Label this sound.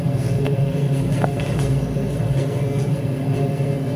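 crayon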